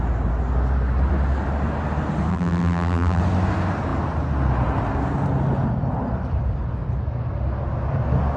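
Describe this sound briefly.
Road traffic noise from cars on a highway.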